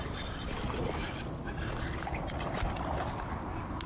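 Water splashing and sloshing at the side of a kayak, with a few sharp clicks and knocks, as a hooked bass is fought and swung out of the water near the end.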